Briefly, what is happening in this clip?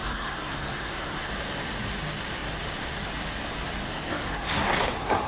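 Carbonated cola poured from a plastic bottle into a glass, a faint steady fizzing hiss.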